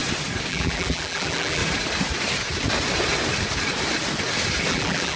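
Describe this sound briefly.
Wooden dog sled running over packed snow, its runners hissing and scraping steadily, with a few knocks and bumps from the sled.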